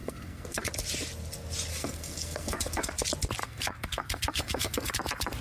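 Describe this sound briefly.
Stone roller grinding ginger on an ammi (flat stone grinding slab): dense runs of crunching, scraping clicks as the roller is rocked back and forth over the paste.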